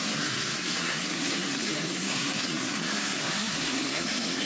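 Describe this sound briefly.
Motocross bike engines revving hard, pitch rising and falling as they accelerate and shift.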